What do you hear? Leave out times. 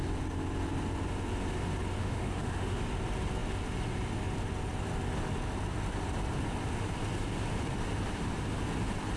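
Motorcycle running at a steady cruising speed, its engine hum under a constant heavy rush of wind and road noise.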